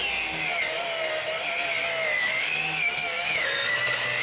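Masaki cordless brushless circular saw with a 125 mm alloy blade making a 45° bevel cut through a wooden board: a steady high motor and blade whine whose pitch wavers and dips slightly as the blade works through the wood.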